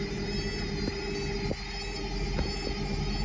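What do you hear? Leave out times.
Hotpoint front-loading washing machine running its cycle with laundry turning in the drum: a steady motor hum and low rumble, with scattered light knocks.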